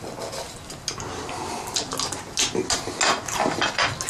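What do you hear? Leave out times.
Close-miked mouth sounds of a man eating a mouthful of black rice and beans.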